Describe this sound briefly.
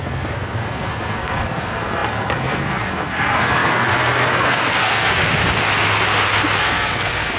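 Blizzard wind buffeting the microphone, with a pickup truck passing on a slushy road.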